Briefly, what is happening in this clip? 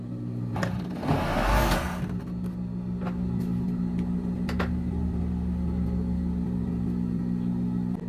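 An industrial overlock (serger) machine's motor hums steadily.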